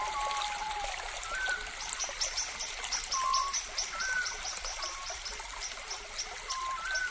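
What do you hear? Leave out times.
A stream trickling steadily.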